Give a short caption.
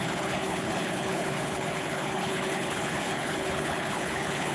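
Diesel engine of a heavy-haul Iveco tractor unit running steadily as the truck moves at walking pace with its oversize load.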